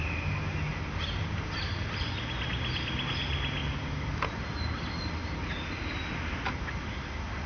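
Outdoor birdsong over a steady low rumble: a falling whistle near the start, a rapid trill about two and a half seconds in, then scattered short chirps and a few sharp clicks.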